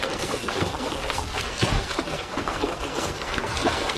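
Water splashing and gurgling against the bow of a moving plastic kayak, with a louder splash about two seconds in.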